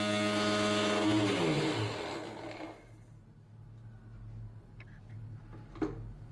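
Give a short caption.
Electric mixer-grinder running at full speed with its small steel dry-grinding jar, grinding roasted whole spices into masala powder.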